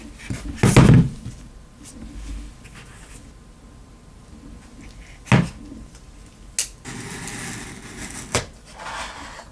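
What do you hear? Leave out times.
Cardboard box and paper packaging being opened and handled by hand, with tearing and crinkling and scattered knocks and clicks.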